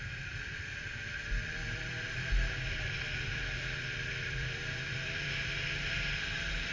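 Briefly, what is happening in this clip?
Polaris SKS 700 snowmobile's two-stroke twin engine running steadily at low speed.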